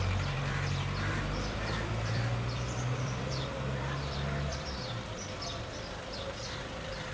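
Street ambience: a vehicle engine running with a low hum that cuts out about four and a half seconds in, under many short, high, falling chirps from birds.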